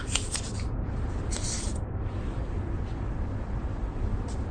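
Handling and opening of a boxed plastic eyeshadow palette: a few sharp clicks and taps at the start, then a brief sliding rub of the packaging, over a steady low background hum.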